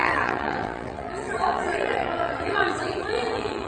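Indistinct chatter of voices, with no clear words.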